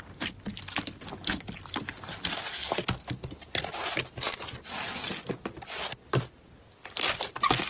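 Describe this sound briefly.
Slime being kneaded, squeezed and poked by hand: a dense, irregular run of small crackles, pops and squishes, with a few short pauses in between.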